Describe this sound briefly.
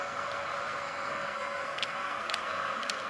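Märklin H0 model train with loaded log wagons running along the track: a steady whir, with irregular sharp clicks as the wheels pass rail joints.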